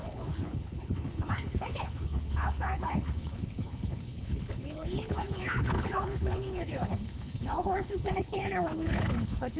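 Soft hoofbeats of horses cantering on an arena's sand footing, with voices talking over them.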